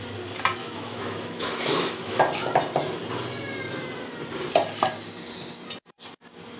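Scattered light clinks and knocks of a metal cooking pot as meatballs are set into it by hand, with a faint high drawn-out note near the middle.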